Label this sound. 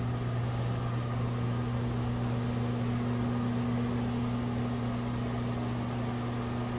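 mechanical hum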